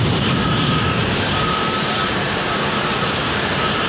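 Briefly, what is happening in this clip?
A heavy vehicle's reversing alarm beeping steadily, under a constant broad noise of construction machinery running.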